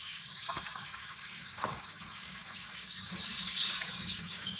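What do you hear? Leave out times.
Steady high-pitched buzz of an insect chorus, with scattered faint crackles of dry leaves.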